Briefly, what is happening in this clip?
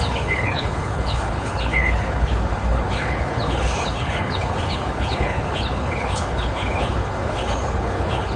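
Several wild birds chirping and calling in short, high notes throughout, over a steady low background rumble.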